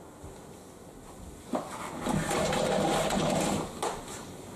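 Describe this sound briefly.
Hard plastic knocks and clicks as the motor heads of Numatic Henry and Hetty vacuum cleaners are handled and seated on their tubs, irregular and spread out.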